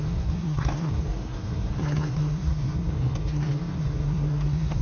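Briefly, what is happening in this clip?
A steady low hum over a constant faint hiss, with a few faint short clicks or chirps.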